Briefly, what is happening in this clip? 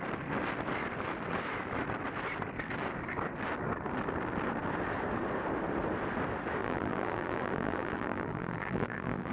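Steady airflow rushing over the camera microphone in paraglider flight, loud and even.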